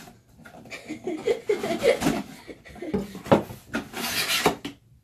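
Cardboard shipping box being opened by hand: packing tape peeled and cardboard flaps rubbing and scraping, with a louder stretch of ripping about four seconds in. The sound cuts off suddenly near the end.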